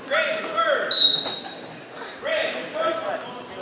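A referee's whistle blows once about a second in, one steady high note lasting under a second. Before and after it come loud shouts from coaches and spectators.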